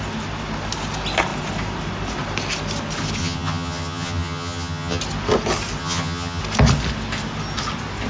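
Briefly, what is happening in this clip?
Pages of a Karst stone-paper A5 softcover notebook rustling and crackling faintly in scattered short strokes as hands turn and handle them.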